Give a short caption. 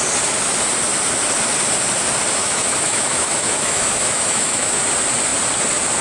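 A loud, steady rushing hiss with an even high-pitched band on top.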